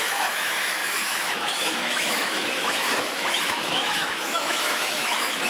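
Small electric R/C UTV trucks racing on a concrete floor: motor whines sliding up and down with tyre noise, over a steady background noise.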